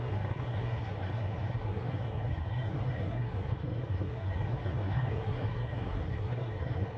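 Steady flight-deck noise of a Dassault Falcon 8X, a three-engine business jet, on short final approach: an even low rumble of airflow and engines.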